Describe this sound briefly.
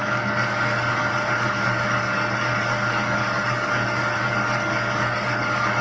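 Laguna 25-inch planer's motorised table-lift drive running steadily as the table travels to a 6-inch preset.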